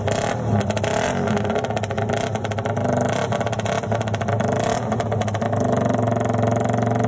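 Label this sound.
motorcycle exhaust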